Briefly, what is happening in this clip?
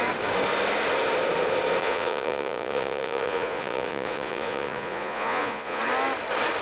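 Snowmobile engine, an 858 on break-in, running under way.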